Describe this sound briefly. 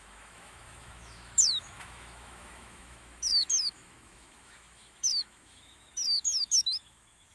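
A white-eye (pleci) singing high-pitched twittering phrases.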